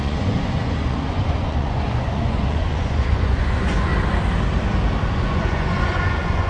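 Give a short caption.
Street traffic: a steady rumble of engines and tyres.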